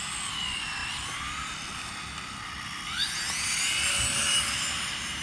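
High-pitched electric whine of two small 4WD RC buggies' brushless motors and drivetrains, rising and falling with throttle. One whine climbs sharply about three seconds in as a car accelerates.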